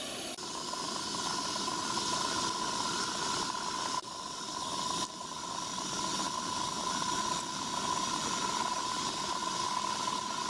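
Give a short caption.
Milling machine running steadily with a small cutter working a brass block, a constant whine over the machine noise.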